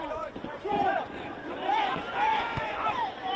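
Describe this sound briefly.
Footballers shouting and calling to each other across the pitch, with occasional ball kicks.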